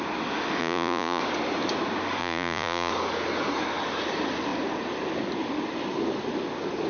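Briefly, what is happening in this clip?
Steady rushing noise of riding a bicycle: air rushing over the camera microphone and tyres rolling on the paved bike lane, with road traffic alongside.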